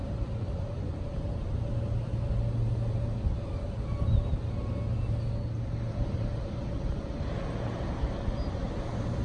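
Steady low hum and rumble of railway-station and city background at night, with a faint steady tone above it. About seven and a half seconds in, a hiss rises as the Sunrise Seto/Izumo sleeper, an electric train, draws slowly into the station.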